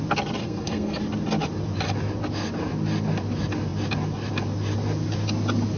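Small metallic clicks and light scrapes of a hex key turning a bolt as a new stainless steel bushing is fitted into the motorcycle crash bar's clamp, over a low steady hum.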